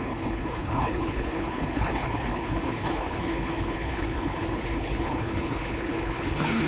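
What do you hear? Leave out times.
ChME3 shunting diesel locomotive's six-cylinder engine running steadily as it slowly hauls a string of three electric locomotives, with the rumble of their wheels on the rails and a faint high wheel squeal a couple of times.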